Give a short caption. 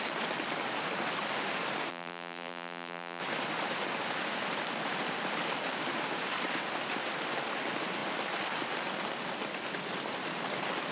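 Steady rain falling on the fabric of a The Camper Ignis L tent shelter, heard from inside it, with an occasional louder drop standing out.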